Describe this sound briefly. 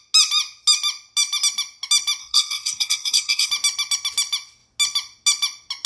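Rubber squeaky chicken dog toy squeezed over and over in quick succession, a high squealing squeak that pulses rapidly with a few short breaks.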